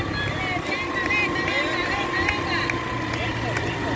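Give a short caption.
A motor vehicle's engine running steadily, a low rumble with a steady whine over it, and voices faintly in the background.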